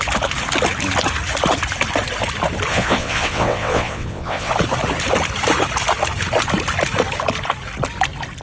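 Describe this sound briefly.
Yellow Labrador wading through shallow lake water, its legs splashing over and over.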